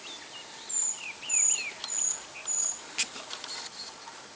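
Small songbirds calling: several short, downward-slurred chirps and a run of four very high, thin notes about half a second apart. A sharp click sounds a little after three seconds.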